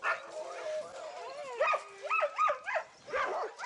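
Several young sled dogs yelping and howling together while being harnessed, a chorus of quick high calls that swoop up and down in pitch. It grows denser and louder about two seconds in, the excited noise of a team waiting to pull.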